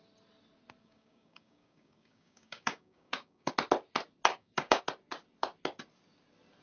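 One person clapping, about fifteen quick claps over some three seconds, starting about two and a half seconds in; a few faint taps come before.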